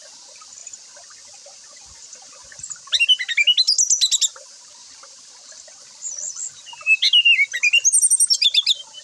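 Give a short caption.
Fulvous-chested jungle flycatcher (sikatan rimba dada coklat) singing in full, clear voice.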